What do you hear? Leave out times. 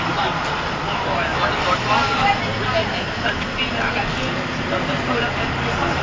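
A 2010 IC CE-series school bus driving, heard from inside: its diesel engine running steadily with road noise, and passengers chattering in the background.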